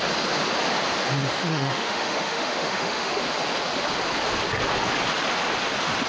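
Shallow forest stream running over rocks, a steady rush of water, with a couple of brief voice sounds about one and a half seconds in.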